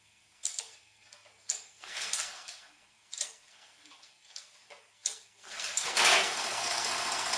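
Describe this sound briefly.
Small gasoline engine of a homemade 12 V generator, coupled to a car alternator, being started for the first time.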